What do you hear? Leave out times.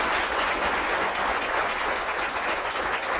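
Audience applauding.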